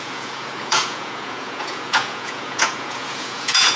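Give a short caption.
A spatula scraping and knocking against a stainless steel stand-mixer bowl while batter is mixed by hand.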